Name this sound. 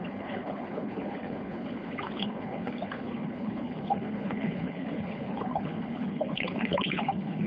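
dog eating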